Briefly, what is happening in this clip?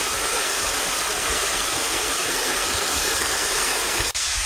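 Steady rushing of a small forest waterfall.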